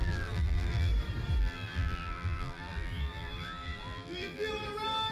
Lunapark at Holešovice
Soundwalk at the lunapark, where each spring a folk fair takes place.